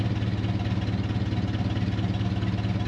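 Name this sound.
vehicle engine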